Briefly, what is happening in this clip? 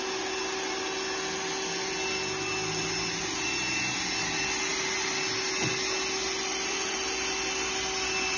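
Small electric pressure washer running steadily: its motor and pump hum on one held tone while the lance sprays water onto a tractor's bodywork.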